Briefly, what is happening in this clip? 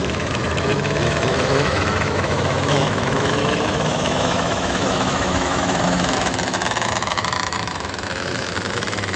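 Several 270 micro sprint car engines running laps together, overlapping, each rising and falling in pitch as the cars accelerate down the straights and lift for the turns.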